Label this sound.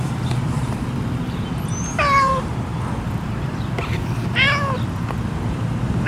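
cat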